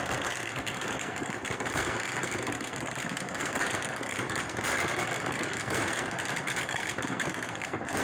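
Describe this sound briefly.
New Year's Eve fireworks going off all around: rockets and firecrackers banging and crackling without pause, the bangs overlapping densely, with a few whistling rockets gliding in pitch among them.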